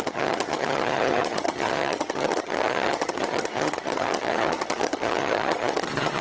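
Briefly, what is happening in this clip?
Fireworks going off: a dense, unbroken crackle of many small bangs.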